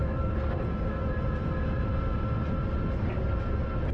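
Toyota 8 Series forklift truck running at a steady 10 mph, held there by its speed limiter's high-speed setting: an even drive drone with a few steady tones over a low rumble.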